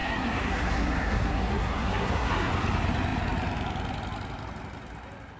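Motorcycle engines running at low speed as police motorcycles ride past, a steady low rumble that fades out over the last couple of seconds.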